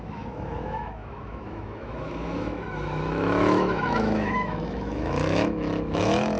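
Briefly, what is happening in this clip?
Car engines revving up and down repeatedly, with tyre squeal and skidding from wheelspin.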